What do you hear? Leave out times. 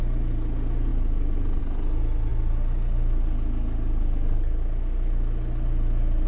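John Deere tractor's diesel engine running, heard from inside the cab, its low note shifting up and down a few times as the tractor is driven.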